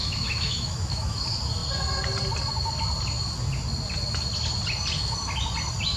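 A steady, high-pitched insect chorus, with short bird chirps scattered through it and a low rumble underneath.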